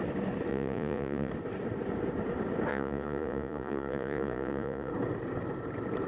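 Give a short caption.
Motorcycle engine running at a steady cruise, mixed with constant wind rush on the microphone.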